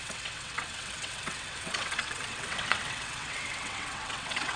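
Spinolution Monarch spinning wheel running while plying yarn: a soft, steady whirr from the spinning flyer and bobbin, with a few faint clicks.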